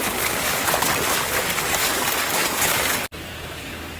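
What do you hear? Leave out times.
Motorboat underway: loud rushing wind and water noise.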